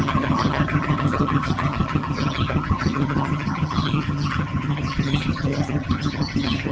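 A small engine running at idle, a steady low pulsing of about ten beats a second, with faint high bird chirps over it.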